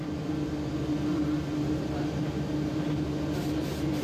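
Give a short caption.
Traction motor whine of a KAMAZ-6282 electric bus, heard from inside the cabin. The whine rises as the bus pulls away.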